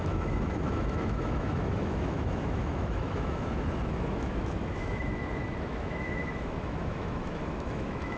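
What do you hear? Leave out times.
Kawasaki R211A subway train rolling slowly: a steady rumble, with faint high wheel squeals coming and going.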